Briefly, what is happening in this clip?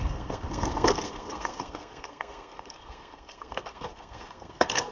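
2015 Trek Fuel EX 7 full-suspension mountain bike running fast down a dirt downhill trail: a low rumble of wind and trail vibration with rattling clicks from the chain and frame.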